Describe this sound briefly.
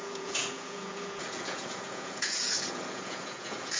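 Industrial plant machinery with belt conveyors, rollers and chutes running steadily: a constant machine hum with irregular knocks and rattles throughout.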